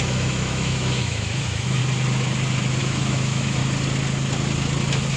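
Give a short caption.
A passenger vehicle's engine running steadily, heard from inside the cabin.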